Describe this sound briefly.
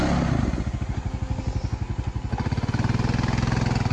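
A Honda Rubicon 520 ATV's single-cylinder engine running under load as it climbs a steep dirt hill.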